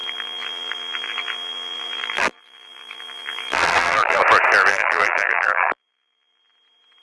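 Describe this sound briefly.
Aircraft VHF radio heard through the intercom, cutting in and out as the squelch opens and closes.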